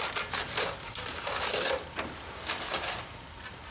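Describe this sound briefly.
Newspaper and paper towels crinkling and rustling as they are pulled out of an engine's open lifter valley, in bursts.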